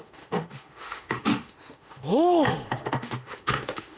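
A ceramic plate and dishes knocking on a table in several short separate knocks as the plate is set down. About halfway there is a drawn-out woman's "oh" that rises and then falls in pitch.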